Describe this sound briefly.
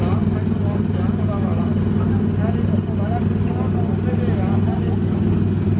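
Small petrol engines of Autopia ride cars idling in a steady low hum.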